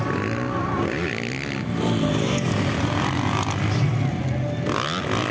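Motocross dirt bike engines revving hard, their pitch repeatedly rising and falling as the riders open and close the throttle around the track.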